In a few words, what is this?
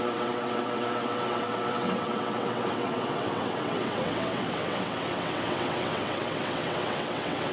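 machine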